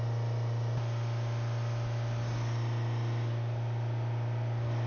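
Small van's diesel engine running at a steady speed, heard close up with the bonnet open: a loud, even hum that holds without change, as during a diesel particulate filter regeneration.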